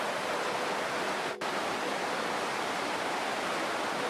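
Floodwater rushing through dam sluice gates and over a weir: a loud, steady rush of turbulent water, broken once briefly about one and a half seconds in.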